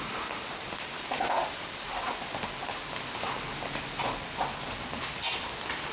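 Irregular soft thumps and taps from an Exotic Shorthair kitten pouncing and scrambling on a bedspread after a feather wand toy, the loudest knock about one and a half seconds in.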